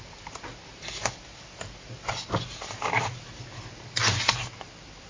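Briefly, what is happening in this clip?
Glossy photobook pages of a K-pop album being turned one after another: quiet, irregular paper rustles and flicks.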